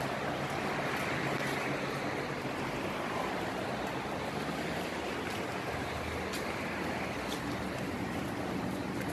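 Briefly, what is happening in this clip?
Steady road traffic noise of a city street.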